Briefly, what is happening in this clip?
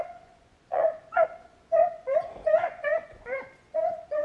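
A pack of rabbit-hunting hounds baying, typical of hounds running a rabbit's scent trail.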